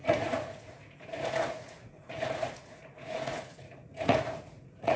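Hands squeezing and kneading shredded carrot, cabbage and spring onion with seasoning in a plastic bowl: a soft rustling of the vegetables, repeated about once a second.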